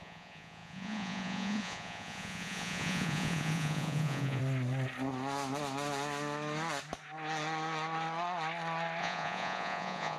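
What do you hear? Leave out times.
Peugeot 206 rally car's engine at full stage pace.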